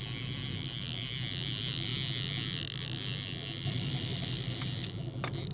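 Trolling boat's engine running with a steady low drone, a high wavering whine over it while a hooked fish is reeled in on a trolling rod. A few light knocks come in the second half.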